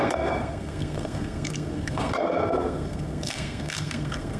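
Eggs being cracked on the rim of a ceramic bowl: several sharp taps, a few of them leaving the bowl ringing briefly.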